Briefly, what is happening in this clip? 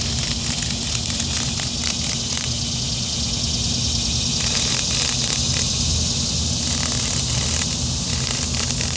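Cicada buzzing: a harsh, steady hiss with brief crackling spurts throughout.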